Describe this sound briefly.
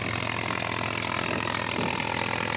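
Massey Ferguson 9500 tractor's diesel engine running steadily under load while driving a Dashmesh straw reaper with an eight-foot cutter.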